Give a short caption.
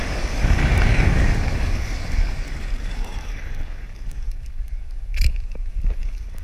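Wind rushing and buffeting over a hand-held camera's microphone while the jumper swings on a bungy cord.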